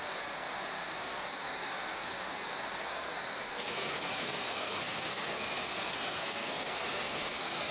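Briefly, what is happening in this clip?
Steady rushing of a shallow river, with no pitch or rhythm.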